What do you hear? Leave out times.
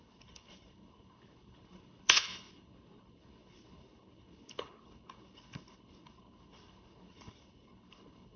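Leaf shutter of a Schneider Kreuznach 47mm lens being cocked and fired by hand, giving about ten separate sharp mechanical clicks spread out with pauses between them.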